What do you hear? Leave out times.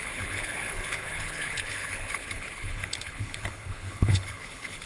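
Helicopter rotor wash and engine noise.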